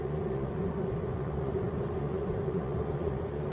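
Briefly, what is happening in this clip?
Inside a car driving along a road.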